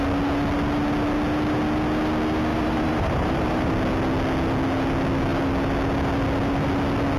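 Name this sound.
motorcycle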